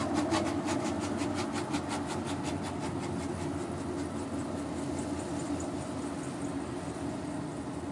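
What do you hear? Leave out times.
Inside the cab of a Volvo VNL 670 semi-truck on the move: the diesel engine's steady drone with road noise.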